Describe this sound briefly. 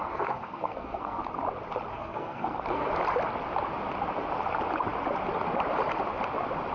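Water splashing and rushing around a kayak moving down a shallow creek, a steady wash sprinkled with many small ticks of drops.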